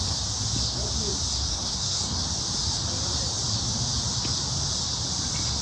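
Steady, high-pitched insect chorus, an unbroken drone with no pauses.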